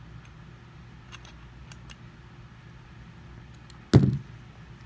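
A few faint clicks as a freshly reassembled Giantmouse GM3 liner-lock pocketknife is handled and checked for blade play with its pivot screw just tightened, then a single louder knock about three-quarters of the way through.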